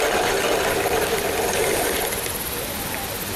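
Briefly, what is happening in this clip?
Spinning reel cranked by hand.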